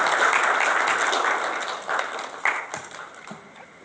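Audience applauding, dense clapping that thins out and dies away about halfway through, ending in a few scattered last claps.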